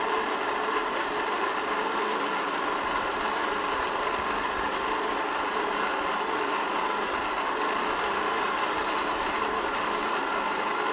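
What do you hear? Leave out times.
Boat motor running steadily at constant speed close to the microphone: a loud, even hum made of several fixed tones.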